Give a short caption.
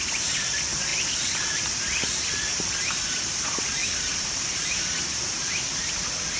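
Cicadas calling.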